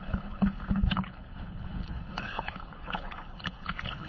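Sea water sloshing and splashing around a GoPro held at the surface, the waves lapping against the camera housing, with many small irregular ticks and pops of water and bubbles over a muffled low rumble.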